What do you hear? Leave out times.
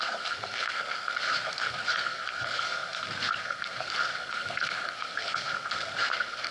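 Sprint kayak paddle blades catching and leaving the water in quick, repeated splashes, with water rushing along the hull, heard close up from a camera on the bow deck. A steady faint whine sits underneath.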